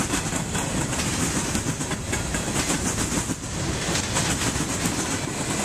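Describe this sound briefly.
A long freight train's tank cars and covered hoppers rolling past close by: a steady rumble with wheels clicking over the rail joints.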